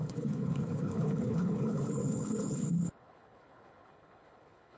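Low, even noise with scattered clicks that cuts off suddenly about three seconds in, leaving only faint hiss.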